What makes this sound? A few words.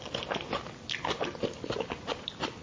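chewing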